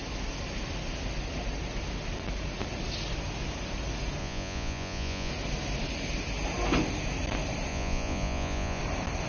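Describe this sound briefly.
Diesel locomotive engine running as the locomotive moves slowly through an automatic coach washing plant, mixed with the steady hiss of the plant's water sprays on its side.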